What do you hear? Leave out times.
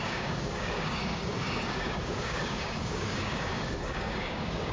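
Container freight train wagons rolling past close by. After an edit, a level-crossing alarm sounds a steady tone.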